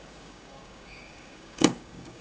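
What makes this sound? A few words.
screwdriver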